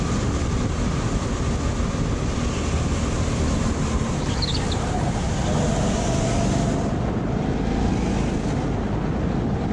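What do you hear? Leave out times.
Go-kart driven at speed, heard from on board: a steady motor rumble whose pitch rises and falls through the corners.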